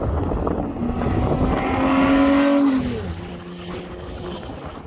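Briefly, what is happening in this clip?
A Nissan 350GT's 3.5-litre V6 passing on a wet road. The engine note and tyre hiss build up and peak.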